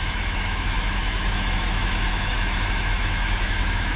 Poznan, Niestachowska - overpass works
Attention, loud noise. At the begging you can hear workers fixing high voltage lines over train tracks, talking and listening to the radio. They are working on a platform and the driver signals with a horn when they move to the next section. The tracks are located on a viaduct that is also under repair. Around 1:30 mark the worker starts sanding the base of the viaduct. Even though I was almost a hundred meters away, the sound of the sanding was deafening and drowning the heavy traffic moving below the viaduct. (roland r-07)
wielkopolskie, Polska, 24 August 2019, 12:54